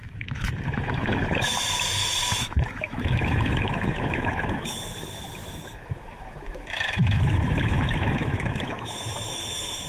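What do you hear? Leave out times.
Scuba regulator breathing underwater.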